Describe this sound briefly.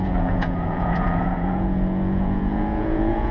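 Honda S2000 AP1's 2.0-litre four-cylinder engine at full track pace, heard from inside the cabin. Its pitch climbs and falls, dropping suddenly at gear changes and sinking low through a slower stretch, over steady road and wind rumble.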